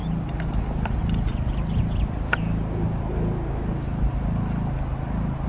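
A steady low hum that pulses regularly between two pitches, with small birds chirping faintly over it and one sharp click a little before the halfway point.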